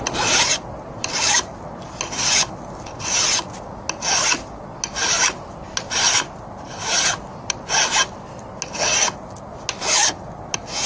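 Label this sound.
hand file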